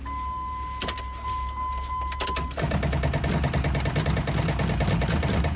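A car's dashboard warning tone, steady for a couple of seconds, and a click of the ignition key. Then a fast, steady mechanical chatter from the starter as the engine is turned over and fails to catch, even though the jump-start has given the car power.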